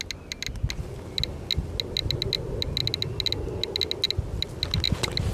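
Handheld Geiger counter clicking rapidly and irregularly, several clicks a second and bunching closer together in the middle, as it is held over a bag of uranium ore: the click rate shows the ore's radioactivity.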